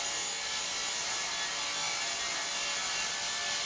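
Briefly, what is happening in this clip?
Table saw running steadily while ripping 2x pine boards lengthwise into 3-inch strips.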